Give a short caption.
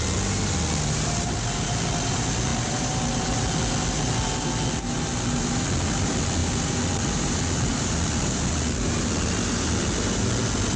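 Mercedes-Benz W205 C300's turbocharged four-cylinder engine running under load on a chassis dynamometer, its wheels driving the dyno rollers. The engine and roller noise is loud and steady, and the engine note rises in places.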